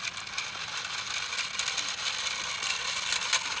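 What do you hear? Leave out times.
Plastic toy fighter jet pushed by hand along a concrete wall: a steady whirring scrape of its small wheels.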